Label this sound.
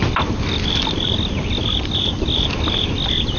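insect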